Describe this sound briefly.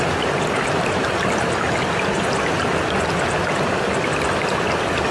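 Steady rain: an even, unbroken hiss with many small drop ticks scattered through it.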